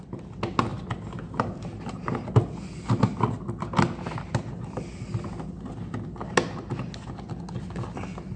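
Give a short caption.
Irregular clicks, taps and scrapes of hands working a light switch and its bundle of house wiring inside a wall electrical box.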